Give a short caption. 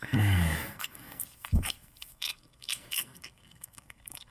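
Close-miked wet kissing and lip-smacking mouth sounds: a scattered run of short clicks and smacks.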